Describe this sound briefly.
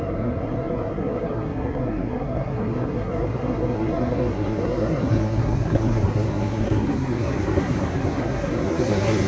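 Tunnel car wash heard from inside the car: water spray and machinery running under a faint steady hum.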